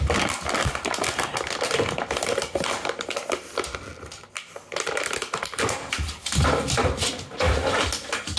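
Springer spaniel chewing and shaking an empty plastic bottle, the plastic crackling in rapid clicks with a short lull about halfway through.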